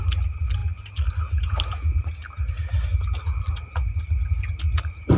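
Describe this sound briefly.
Small scattered clicks and taps of people eating chicken with their hands and picking at the bones, over a steady low hum and a faint, steady high tone.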